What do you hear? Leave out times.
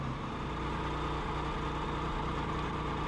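Triumph Sprint ST 1050's inline three-cylinder engine, fitted with a TOR exhaust, cranked on the electric starter from cold.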